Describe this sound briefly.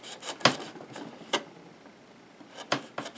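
The small blade of a Leatherman Free T4 multi-tool sawing through a thick, tough black cord on a board.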